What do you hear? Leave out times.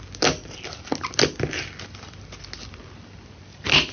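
Hands squeezing, stretching and folding a large mass of sticky purple slime in a glass dish: wet crackles and pops in bursts as the slime tears and air pockets burst.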